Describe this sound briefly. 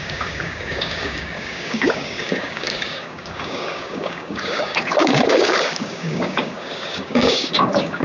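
Water splashing and sloshing at the side of a small aluminium boat as a hooked rainbow trout is played in close.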